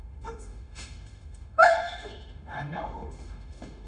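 German Shepherd giving one loud, sharp bark about two seconds in, then a shorter pitched sound that falls in pitch a second later.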